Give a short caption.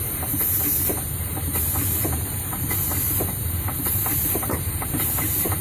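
Model Murdoch Aitken table steam engine running steadily: a hiss of steam with a fast, even mechanical beat.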